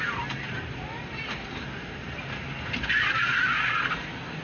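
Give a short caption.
Fairground kiddie train ride running along its track and passing close by, a steady mechanical hum with people's voices around the ride.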